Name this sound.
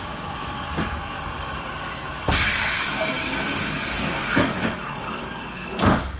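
train air hiss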